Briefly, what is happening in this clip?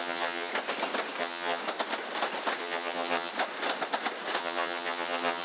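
InterCity 125 high-speed train's coaches passing at speed, wheels clattering rapidly over the rail joints and pointwork.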